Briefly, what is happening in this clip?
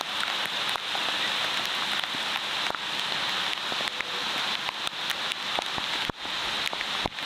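Waterfall rushing into a rock pool.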